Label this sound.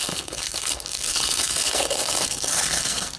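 plastic wrap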